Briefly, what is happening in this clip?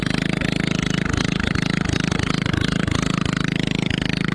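Briggs & Stratton engine on a Sears garden tractor running steadily while the tractor is driven. It exhausts through a short makeshift pipe, under the 12 inches Briggs asks for, which leaves it loud.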